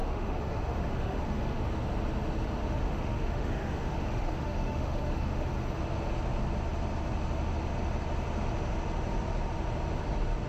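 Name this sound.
bus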